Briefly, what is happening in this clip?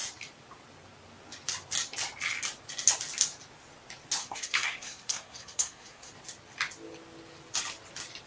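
Handling noises.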